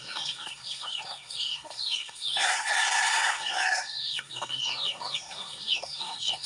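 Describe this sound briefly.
A brood of baby chicks cheeping non-stop: a dense stream of short, high peeps, each sliding down in pitch.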